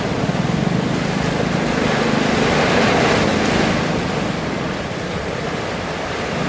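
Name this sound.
ocean waves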